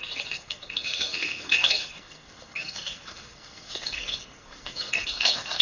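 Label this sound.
jingle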